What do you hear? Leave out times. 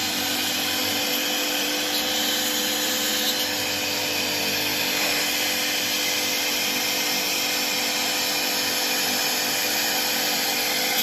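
CNC router spindle running and cutting slots into a Corian solid-surface countertop, a loud, steady machine whine.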